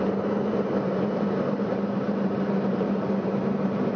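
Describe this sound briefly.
Steady drone of a Diamond DA40 light aircraft's engine and propeller in cruise, heard inside the cabin.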